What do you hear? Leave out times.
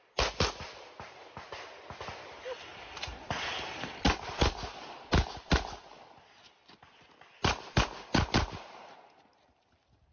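Rapid strings of pistol shots from a red-dot-sighted Carry Optics competition pistol. Sharp cracks come in quick pairs and runs, with short pauses between strings.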